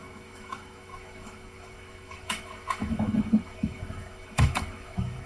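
A Rubik's cube being handled at a desk: scattered light clicks and a short rustle, then one sharp knock about four and a half seconds in.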